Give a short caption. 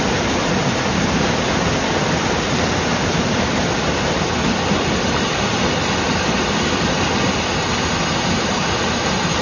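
Mountain stream after rain, water rushing in small cascades over and between granite boulders: a steady, unbroken rush.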